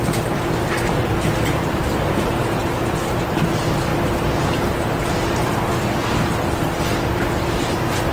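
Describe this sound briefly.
Chopsticks mixing sauce-coated jjajang noodles in a bowl, faint small ticks over a steady low hum.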